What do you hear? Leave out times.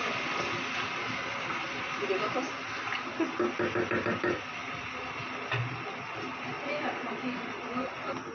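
Water poured onto rice and bay leaves frying in a hot pot.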